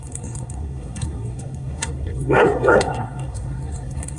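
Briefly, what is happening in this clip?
A cat chewing wet cat food from a plate: faint scattered clicks and smacks of chewing over a steady low hum.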